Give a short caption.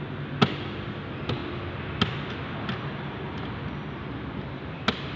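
Seven sharp, irregularly spaced taps on a car's plastic front bumper around the fog-lamp opening, as a hand presses and pats the panel, over a steady low workshop hum.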